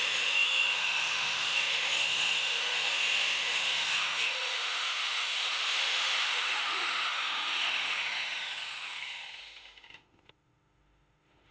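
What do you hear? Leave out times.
Angle grinder converted into a saw cutter.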